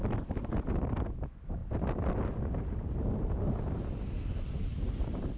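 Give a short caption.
Honda motor scooter being ridden, its engine under heavy wind buffeting on the microphone.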